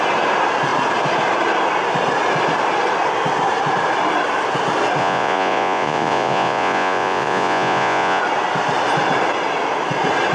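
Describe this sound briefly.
Passenger coaches of a train rolling past at speed close by, a steady rail noise with rapid knocks from the wheels.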